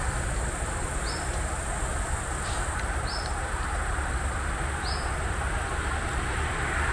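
Steady rush of stream water, with short high chirps repeating every second or two over it and a thin, steady high tone above.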